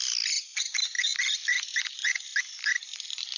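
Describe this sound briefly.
Swiftlet calling sound (suara panggil walet) played as a recording: a dense, high-pitched chorus of twittering chirps mixed with rapid clicks, the kind of call track used to lure swiftlets into a nest house.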